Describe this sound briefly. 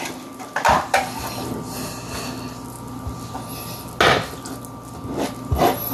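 Electric fillet knife running as it slices catfish fillet.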